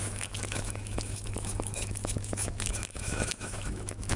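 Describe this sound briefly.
Persian cats eating close to the microphone: a dense, irregular run of chewing and crunching clicks, over a steady low hum.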